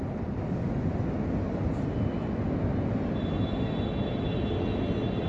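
Steady roar of traffic and crowd noise under an airport terminal's departure-kerb canopy, with a car passing close. A steady high whine joins about three seconds in.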